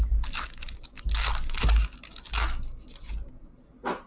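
Foil wrapper of a 2019 Donruss Optic football card pack being torn open and crinkled: a run of ripping and crackling bursts, loudest in the middle, dying away in the last half second.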